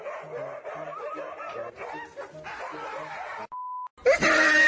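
Several dogs barking and yipping together. About three and a half seconds in, this cuts to a steady half-second test-tone beep, and after it a much louder passage begins near the end.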